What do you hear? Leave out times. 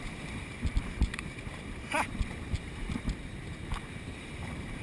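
Shallow surf washing and foaming over a rocky reef flat in a steady hiss.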